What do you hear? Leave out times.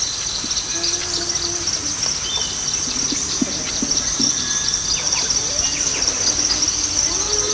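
Outdoor bird chorus: many birds chirping and whistling over a steady, high, buzzing insect-like hum.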